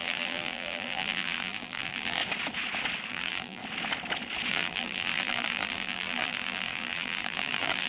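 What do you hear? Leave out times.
Mountain bike riding fast down a dirt singletrack, heard from a camera clamped to the seat post: a constant clatter of tyres on dirt and the bike and mount rattling over the bumps, with rushing air.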